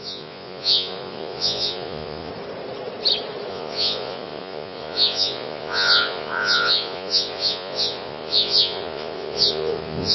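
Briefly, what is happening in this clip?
Small birds chirping, with many short high chirps coming in quick runs throughout, over a steady low hum.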